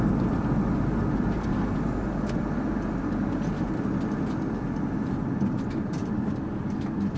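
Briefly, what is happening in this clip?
Steady road and engine noise of a moving car heard from inside its cabin, tyres rolling and engine running at road speed.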